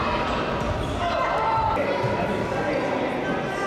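Futsal ball thudding on a hard indoor court, in a large echoing sports hall with voices calling out; the loudest is a shout about halfway through.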